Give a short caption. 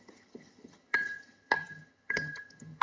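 A spoon knocking against the inside of a ceramic bowl while a wet mixture is stirred.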